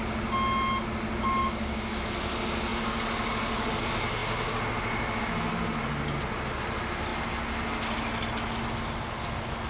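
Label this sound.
tow truck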